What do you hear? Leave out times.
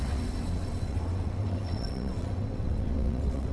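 Cabin noise of an Edison Fibird city bus driving along a street: a steady low rumble from the drivetrain and tyres.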